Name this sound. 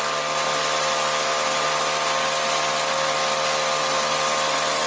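outboard motor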